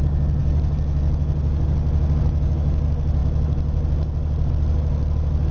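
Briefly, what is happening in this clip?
Steady low drone of a vehicle's engine and road noise heard inside the cab while cruising at highway speed.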